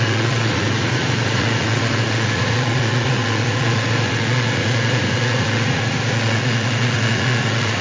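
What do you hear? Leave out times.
357-cubic-inch Gen II LT1 small-block Chevy V8 with a Holley 750 carburetor running on an engine dyno.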